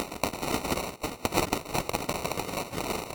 Sound effects > Objects / House appliances
Error TV 5 Noise Crushed
Error, Radio